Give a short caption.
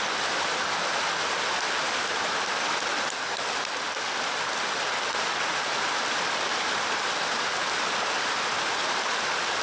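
Mountain stream rushing over rocks, a steady, even flow.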